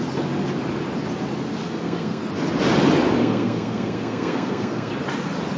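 Street traffic noise as cars drive past close by, one swelling louder as it passes about halfway through.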